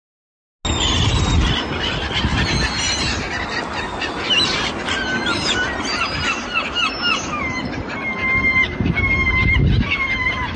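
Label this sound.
gull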